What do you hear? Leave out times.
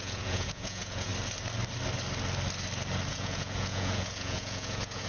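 Craftsman all-wheel-drive push mower with a Briggs & Stratton QPT engine running steadily while it mows grass and dry leaves.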